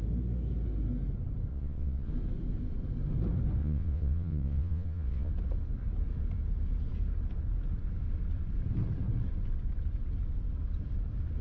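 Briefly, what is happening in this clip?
Suzuki Vitara 4x4 heard from inside its cabin while driving slowly over a wet, slushy street: a steady low rumble of engine and tyres, with a few brief knocks.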